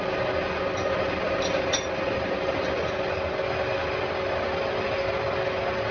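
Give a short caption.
Metal lathe running with a steady hum, while its handles and fittings give a few sharp metallic clinks.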